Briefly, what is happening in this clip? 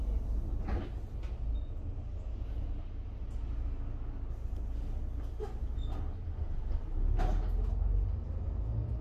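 Volvo B7TL double-decker bus on the move, its Volvo D7C six-cylinder diesel and driveline whine heard from the upper deck.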